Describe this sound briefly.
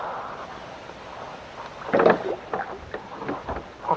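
Small-boat sounds while a fish is reeled in: a fishing reel being cranked, water against the hull, and scattered light clicks and knocks of tackle on the boat.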